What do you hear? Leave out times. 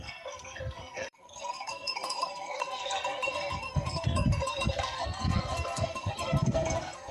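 A flock of sheep and goats bleating again and again, many animals calling over one another.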